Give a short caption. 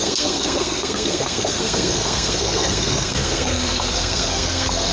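Natural gas from a leaking underground pipeline bubbling up through muddy standing water: a continuous gurgling made of many small pops.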